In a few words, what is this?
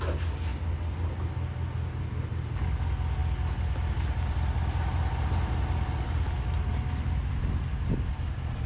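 car engine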